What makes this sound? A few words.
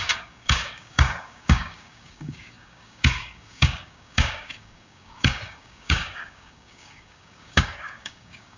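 chopping tool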